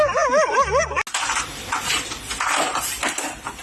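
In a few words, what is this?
dog; cat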